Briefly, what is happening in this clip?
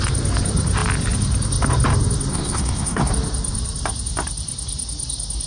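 Crickets chirring.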